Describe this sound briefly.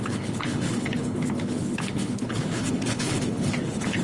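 Gloved hand spinning a new Mobil 1 oil filter onto its threaded mount, bringing it up hand tight: small scratchy clicks and rubbing of glove on filter can.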